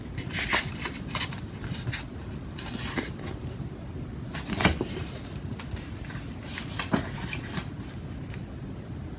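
Paperback book being handled: faint, scattered rustles and crinkles of its paper pages as the open book is turned around and back, for about eight seconds.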